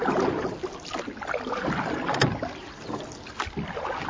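Pool water splashing and lapping as a miniature dachshund paddles through it, with one sharp click about two and a half seconds in.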